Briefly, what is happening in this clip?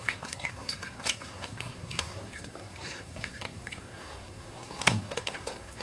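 Close-miked eating sounds of chicken and rice eaten by hand: chewing, wet mouth smacks and small sticky clicks.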